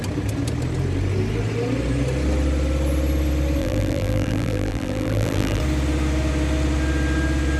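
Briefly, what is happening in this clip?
Diesel engine of a Terex AC100 crane running.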